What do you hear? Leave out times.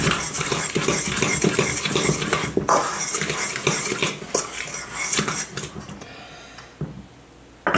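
Dry flour mixture being stirred in a stainless steel mixing bowl: steady scraping of a utensil against the metal, with a few sharp clinks.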